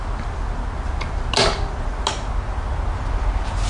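E-bike folding pedal being folded up by hand: a faint tick, then two sharp clicks less than a second apart, about a second and a half and two seconds in, over a low steady hum.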